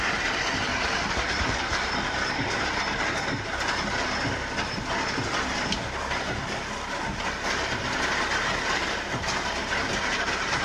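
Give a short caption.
Torrential rain hitting a car's roof and windshield, heard from inside the cabin: a loud, steady, dense hiss made of countless small impacts.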